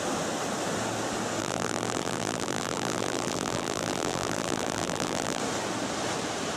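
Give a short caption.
Waterfall, water rushing steadily with an even, unbroken hiss.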